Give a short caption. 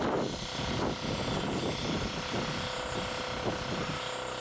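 Machine running with a steady drone and a constant hum.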